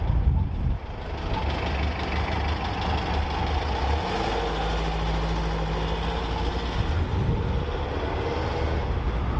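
Engine of a vintage Porsche 356 Speedster-style roadster running with a low rumble as it drives slowly away through an intersection, amid city traffic noise.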